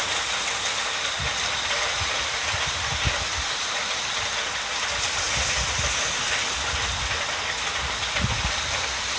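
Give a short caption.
Steady rain falling during a thunderstorm, an even hiss throughout.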